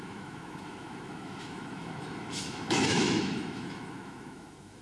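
A judoka thrown onto tatami mats landing in a breakfall: one loud sudden thud about three seconds in that dies away over a second or so.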